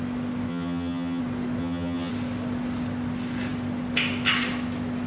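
A steady low hum throughout, with two short high yelps from play-fighting puppies about four seconds in and a fainter one near the end.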